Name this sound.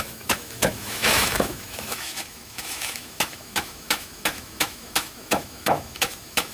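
chopping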